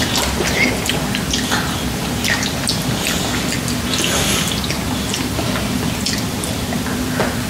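Children chewing chicken nuggets: faint scattered mouth clicks and smacks over a low steady hum.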